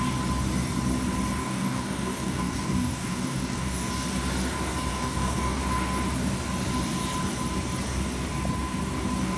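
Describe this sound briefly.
Four Allison T56 turboprop engines of a Lockheed P-3K2 Orion running on the ground.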